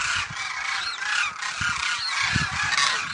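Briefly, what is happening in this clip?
A large flock of demoiselle cranes calling in flight: a continuous chorus of many overlapping calls, none standing out from the rest.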